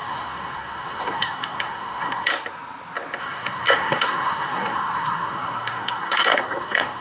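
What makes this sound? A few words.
clicks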